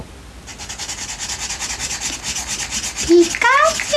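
A pen scribbling rapidly on paper in quick back-and-forth strokes, filling in an area of a drawing. Near the end a young woman's voice cuts in with a short hum and then a rising vocal sound, louder than the scribbling.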